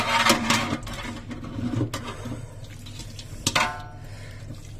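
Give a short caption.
A metal spoon scraping and clattering against a metal pot in irregular bursts as raw chicken pieces are stirred and turned over with turmeric and salt.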